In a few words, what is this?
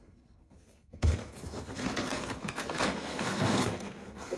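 paper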